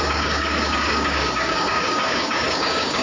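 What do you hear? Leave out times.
Caterpillar 966 wheel loader's diesel engine running and revving in surges as it lifts and tips a bucket of crushed stone chips into a dump lorry.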